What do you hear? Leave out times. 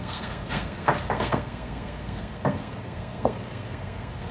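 Scattered knocks and clunks of a scooter's front wheel and its hardware being handled and pulled out of the fork, over a steady low hum.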